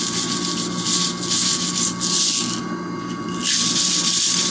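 Chocolate sprinkles shaken out of a shaker container, heard as several short bursts of fine, hissy rattling.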